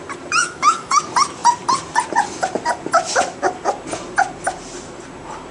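Four-week-old Labrador Retriever puppies whimpering: a rapid string of short, high squeaky cries, several a second, many falling in pitch, growing fainter near the end.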